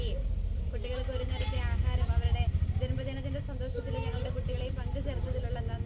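A woman speaking in a conversational voice, over a steady low rumble.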